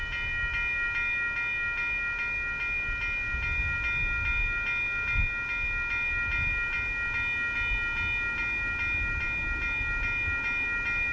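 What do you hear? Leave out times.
A railroad grade-crossing warning bell rings continuously with quick, even strikes while a train rumbles through the crossing.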